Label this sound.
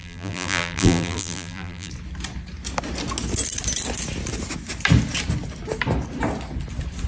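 dog tag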